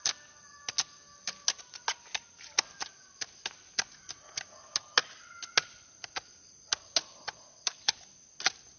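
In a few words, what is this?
knocking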